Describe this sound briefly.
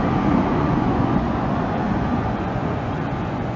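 Vintage tram passing close on street tracks, its wheels rumbling on the rails.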